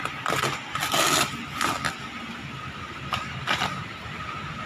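Plastic bubble wrap rustling and crinkling as it is pulled off a packed table, in several short bursts, the longest about a second in.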